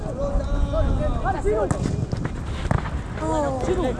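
Footballers' voices shouting and calling across the pitch, picked up by a camera in the goal, with two sharp knocks about a second apart near the middle.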